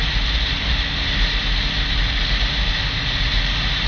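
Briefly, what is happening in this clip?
Motorcycle riding at highway speed.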